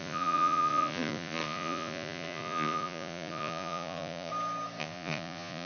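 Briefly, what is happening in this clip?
Cat 262C skid steer's diesel engine running as it pushes dirt.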